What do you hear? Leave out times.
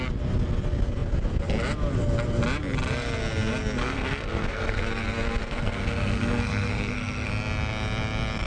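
Yamaha RX-King 135 cc two-stroke single-cylinder engine running hard at speed. Its pitch climbs and falls with throttle and gear changes.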